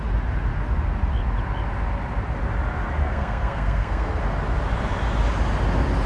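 Steady low rumble of a vehicle engine running, with a faint steady tone above it.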